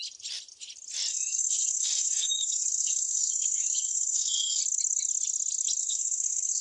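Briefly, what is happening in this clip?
Insects trilling in a steady high-pitched chorus.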